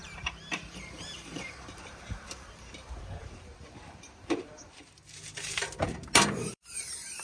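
Wing nut being screwed down onto the rubber cap of a backhoe loader's air-intake precleaner: small clicks, rubbing squeaks and knocks of the cap being handled, with a louder clatter near the end.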